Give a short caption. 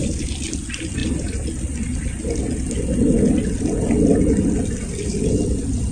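Water running from a garden hose and splashing onto soil and plants, steady with some rise and fall.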